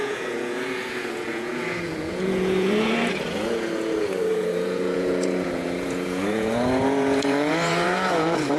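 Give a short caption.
Snowmobile engine revving under throttle, its pitch stepping up and down as the rider works it on a steep snow slope.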